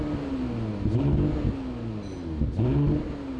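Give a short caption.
Porsche Cayenne Coupe engine revved over and over while the car stands still, heard through an aftermarket EH Performance cat-back exhaust with its exhaust valves open.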